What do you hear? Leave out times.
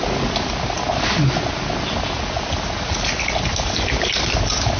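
Lathered, soapy hands rubbing and squeezing together, giving soft squishy wet sounds with scattered faint crackles.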